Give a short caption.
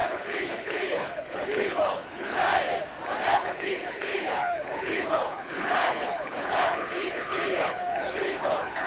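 Large crowd of protesters chanting and shouting together in a steady rhythm, many voices rising and falling as one.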